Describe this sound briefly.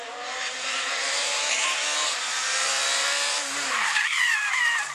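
Rally cars at full speed on a tarmac stage, a Peugeot 207 and a Mitsubishi Lancer Evolution among them. Their four-cylinder engines rev hard, the pitch climbing and dropping back with each gear change as the cars pass.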